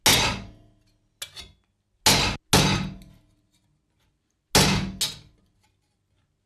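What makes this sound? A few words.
hammer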